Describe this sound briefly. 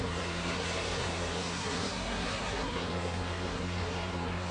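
Steady low mechanical drone of running machinery, with a hum that swells and fades now and then.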